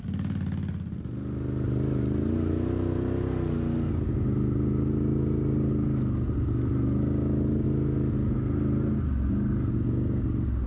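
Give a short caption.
Can-Am Outlander 850 ATV's V-twin engine running at trail speed, its revs rising and easing off again and again over rough ground.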